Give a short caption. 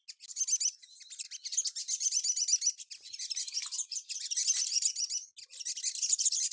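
Male olive-backed sunbirds singing: long, fast, high-pitched chattering trills in phrase after phrase, with short breaks between them.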